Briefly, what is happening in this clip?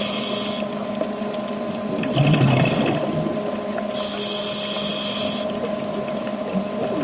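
Scuba diver breathing through a regulator underwater.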